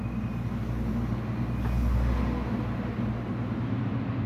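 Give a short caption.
A steady low motor hum.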